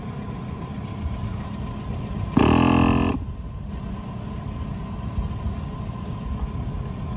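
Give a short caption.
AutoSmart 12V portable piston air compressor running steadily while inflating a car tire. Over it, two loud honks of a vehicle horn.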